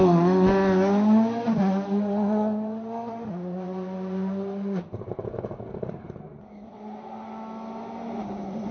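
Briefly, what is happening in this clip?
Rally cars accelerating hard out of hairpins one after another, engines revving high and dropping with each gear change, with tyre squeal. Several cars pass in turn, the sound rising as each approaches and falling away, with abrupt cuts between them.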